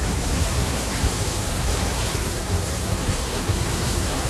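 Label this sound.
ambient noise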